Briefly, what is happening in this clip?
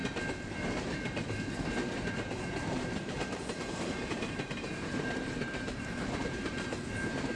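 CN intermodal freight train's double-stack container cars rolling past at speed, wheels clattering over the rails with a steady rumble. A steady high ringing tone sounds over it, the level-crossing bell of the lowered crossing.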